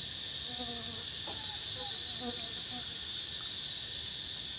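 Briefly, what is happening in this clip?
Steady high-pitched insect chorus of crickets or cicadas.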